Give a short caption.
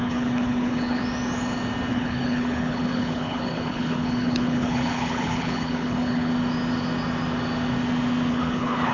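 Steady low mechanical hum, with faint high whistling tones that glide upward now and then.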